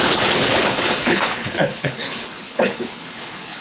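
Bag of ice being stomped on: the ice cubes crunch and crackle inside the plastic bag, loudest for about the first second. A few short, sharp crunches follow.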